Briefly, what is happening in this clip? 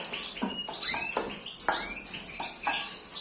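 Small cage birds, goldfinches and canaries, chirping with short high calls, while a spoon scrapes and clinks in a stainless steel bowl as a dry, crumbly bird food mix is stirred.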